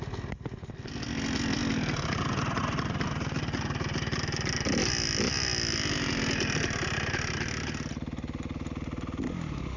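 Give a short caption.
Honda motocross bike's engine revving up and easing off as it is ridden.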